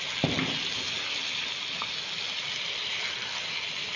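Chopped tomatoes, green capsicum and peas sizzling in an aluminium pan on a portable gas stove, a steady hiss, with a wooden spatula knocking against the pan about half a second in.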